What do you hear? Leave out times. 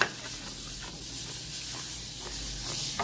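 Steady hiss of room noise with a few sharp clicks of metal chopsticks against the serving plate.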